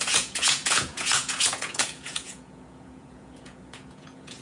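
A deck of tarot cards being shuffled by hand: a quick, irregular run of sharp card slaps and flicks for about two and a half seconds, then a few faint clicks as single cards are handled.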